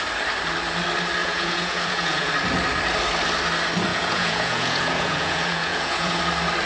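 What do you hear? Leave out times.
ILIFE V7S Pro robot vacuum cleaner running: a steady whir with a thin high whine over it and a lower hum that shifts in pitch as it moves.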